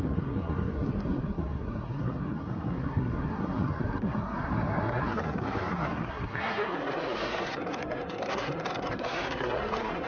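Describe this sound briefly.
Wind rushing over the microphone of a camera mounted on the outside of a moving car, loud and steady.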